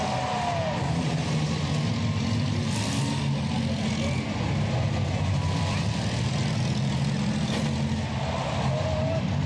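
Engines of several demolition-derby minivans running and revving together in a loud, steady din.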